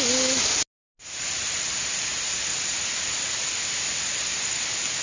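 Water rushing down a stepped concrete channel, a steady hiss with a brief voice sound over it, cuts off about half a second in. After a short gap, a quieter, steady rushing hiss of a distant waterfall follows.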